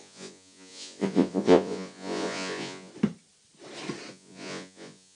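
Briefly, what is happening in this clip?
A plywood drawer full of tea bags being handled and slid open by its knob: a few sharp wooden knocks.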